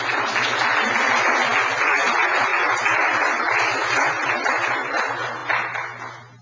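Audience applauding, a dense patter of many hands clapping that starts at once and dies away about six seconds in.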